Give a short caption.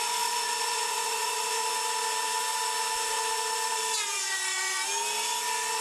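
A knock.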